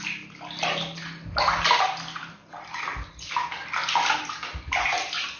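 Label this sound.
water splashing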